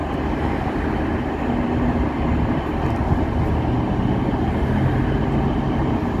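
Class 150 Sprinter diesel multiple unit with its underfloor diesel engines running, a steady engine hum and rumble. A low engine tone grows a little stronger about one and a half seconds in.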